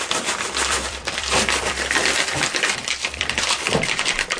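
Plastic BeanBoozled candy bag crinkling in irregular crackles as it is handled and rummaged through for a jelly bean.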